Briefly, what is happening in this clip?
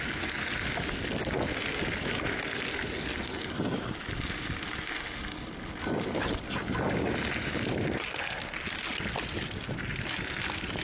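Mountain bike riding over a dirt road and trail: wind gusting on the action camera's microphone, with tyres crunching on gravel and many sharp clicks and rattles from the bike.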